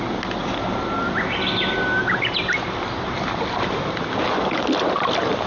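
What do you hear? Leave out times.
Steady hiss of light rain falling on pond water.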